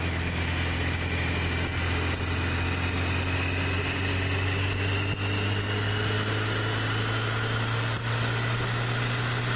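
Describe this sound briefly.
Motorcycle engine running steadily at road speed under constant wind rush, its pitch shifting a few times.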